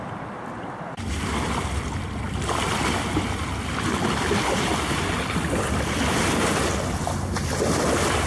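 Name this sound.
waves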